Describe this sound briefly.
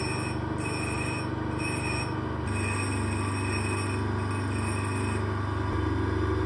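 Homemade bench grinder's electric motor running steadily with a constant hum, while a high-speed steel tool blank is ground on its wheel.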